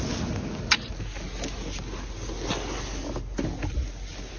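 A steady low rumble with a few sharp clicks and knocks as gear is handled in the back of an SUV, one about a second in and another near the end.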